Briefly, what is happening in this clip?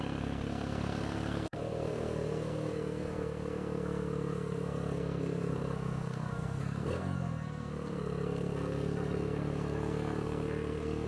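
Motorcycle engine running steadily on the move.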